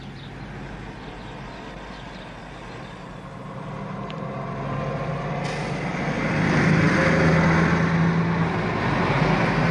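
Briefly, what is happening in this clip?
Cars of a motorcade driving up and past.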